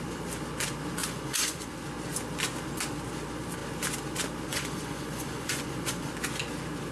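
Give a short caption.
Tarot cards being shuffled overhand by hand: a steady run of light card clicks and flicks.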